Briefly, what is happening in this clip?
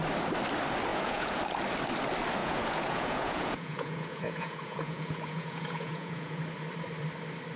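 Stream water rushing and trickling.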